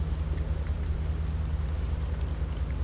berlin, lohmühlenufer: abfallbehälter - the city, the country & me: wastebasket
rain drops falling down on the waste beside a wastebasket
the city, the country & me: june 14, 2008